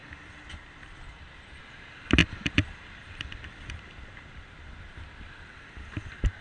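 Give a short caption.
Steady traffic noise from the adjacent highway and wind on the camera microphone, heard from a bicycle riding along a path.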